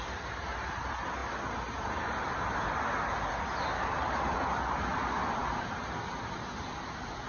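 A passing vehicle over a steady low rumble of background traffic: the hiss swells over a few seconds, peaks midway and fades again.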